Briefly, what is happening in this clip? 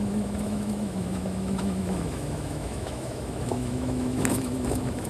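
Car engine running in a low gear on a steep dirt-road descent, holding the car back so the brakes are barely needed; its hum steps up and down in pitch with the speed. Tyre noise on the dirt, wind at the window and a few sharp ticks run under it.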